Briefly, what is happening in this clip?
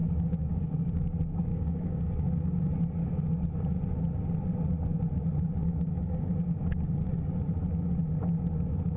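Steady low rumble of wind and rolling noise on the microphone of a camera riding on a moving bicycle, muffled, with almost nothing in the high end.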